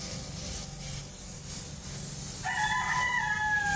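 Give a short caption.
Air spray gun hissing as paint is sprayed onto a tractor's rotary tiller.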